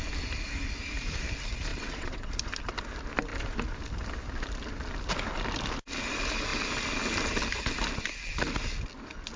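Mountain bike being ridden over rough, rocky ground: steady wind rush on the microphone and tyre noise, with scattered clicks and rattles from the bike over bumps. The sound cuts out for an instant about five and a half seconds in.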